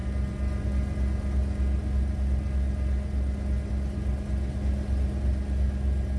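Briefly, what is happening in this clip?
1991 Ford E350 van's engine idling steadily, heard from underneath the van.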